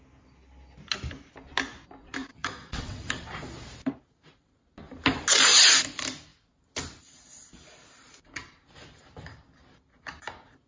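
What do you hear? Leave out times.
Clicks and knocks from a tape measure and cabinet panels being handled on a workbench.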